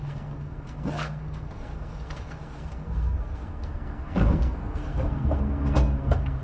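A zipper being pulled twice, each pull a quick rising rasp, about a second in and again about four and a half seconds in, with a few short tugs after the second. A steady low hum runs underneath.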